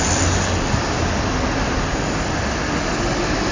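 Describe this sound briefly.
Steady city traffic noise.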